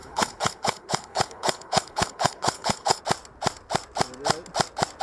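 VFC HK416 airsoft electric gun firing single shots in quick succession, about four a second, over twenty sharp snaps in a row.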